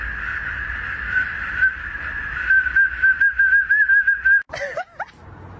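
A metal whistle held in a German Shepherd's mouth, blown with a loud, shrill, steady tone that starts to warble rapidly partway through. It cuts off sharply after about four and a half seconds, followed by a couple of short yelps.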